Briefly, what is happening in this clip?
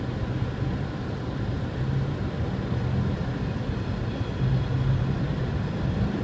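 Diesel engines of parked coaches idling, a steady low drone that swells briefly a few times; the engines are left running while the coaches stand.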